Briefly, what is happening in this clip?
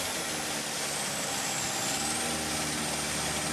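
Longtail boat engine running, its pitch rising and falling.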